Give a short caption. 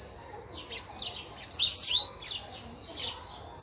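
Small caged songbirds chirping.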